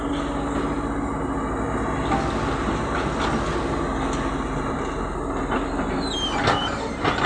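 Caterpillar hydraulic excavator's diesel engine running with a steady hum as it swings and dumps a bucket of soil, then a run of clanks, scrapes and a short metallic squeal near the end as the bucket digs back into the dirt.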